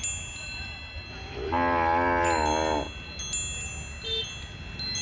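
A cow mooing once, a call of about a second with a wavering pitch, followed near the end by the start of another moo. Thin high ringing tones and a low rumble run underneath.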